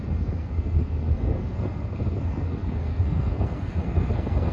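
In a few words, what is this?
freight train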